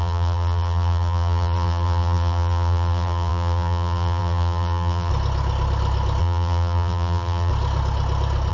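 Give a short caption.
Piper Super Cub's engine and propeller running steadily at low taxi power, heard close from a camera on the airframe: an even low drone with a thin high tone above it.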